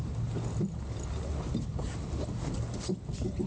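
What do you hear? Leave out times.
Wind buffeting the microphone aboard a sailboat under way, with the rush of water past the hull and scattered knocks from the boat.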